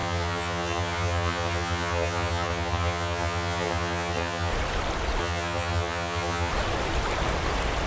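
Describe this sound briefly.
Steady rush of water from a small waterfall pouring over rock ledges into a stream, an even, unbroken splashing hiss.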